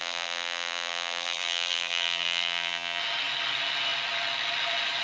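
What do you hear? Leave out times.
A power tool cutting into an oxygen tank.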